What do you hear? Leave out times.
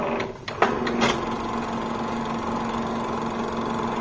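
Old film projector running with a steady mechanical whir and hum, with scattered clicks and pops of worn film.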